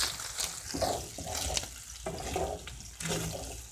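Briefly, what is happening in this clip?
Diced boneless chicken sizzling in hot oil in a frying pan, stirred with a wooden spoon that scrapes and knocks against the pan again and again.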